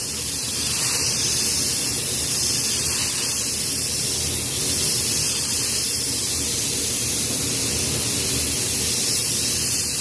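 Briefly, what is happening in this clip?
Compressed-air paint spray gun hissing steadily as paint is sprayed.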